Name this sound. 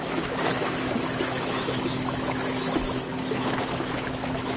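waves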